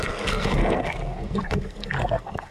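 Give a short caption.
A woman shrieks with a high, wavering cry as a Laser sailing dinghy tips over.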